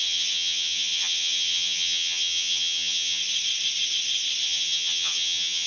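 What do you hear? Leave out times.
Loud, steady high-pitched buzzing chorus of forest insects, typical of tropical cicadas.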